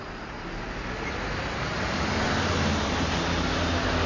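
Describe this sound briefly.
A train passing.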